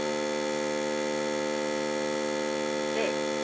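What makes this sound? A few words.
hum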